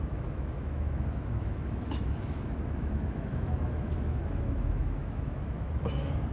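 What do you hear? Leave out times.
Steady low rumbling background noise.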